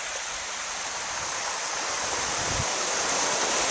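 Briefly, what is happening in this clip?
Waves washing up a pebble beach, the surf rushing over the stones and drawing back through them.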